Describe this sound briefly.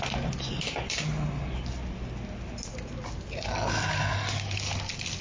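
Fine roots and fibrous potting mix crackling and tearing as a snake plant pup is cut and pulled away from its mother plant, with a few short sharp clicks. A low steady hum runs underneath.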